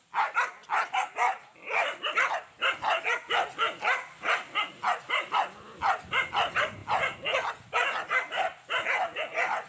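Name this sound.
dog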